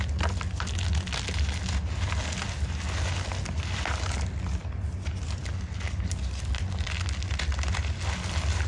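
Powdery chalk being crushed and crumbled by hand: a steady run of soft crunches and small crackles, with two sharper snaps about four and seven seconds in, over a steady low hum.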